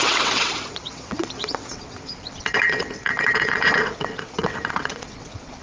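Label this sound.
pouring water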